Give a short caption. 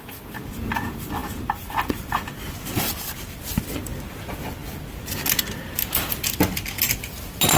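Irregular light metallic clicks and ticks of a socket and ratchet on an engine oil pan drain plug as it is refitted with a new washer and tightened, with a few sharper clicks now and then.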